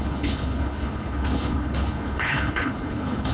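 Wire whisk stirring thick cheesecake filling in a glass bowl, with light clinks and scrapes of the wires against the glass and a louder scrape about two seconds in.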